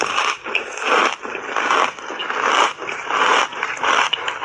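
Close-miked chewing of ice chips coated in matcha powder: a quick series of crisp crunches, about two to three a second.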